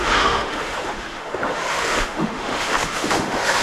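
Shallow water sloshing and splashing in irregular splashes, as it is stirred and disturbed.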